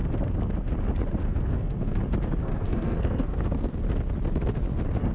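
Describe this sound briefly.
Loud, steady wind rumble buffeting the microphone of a Honda motorcycle on the move, with the bike's road and engine noise blended underneath.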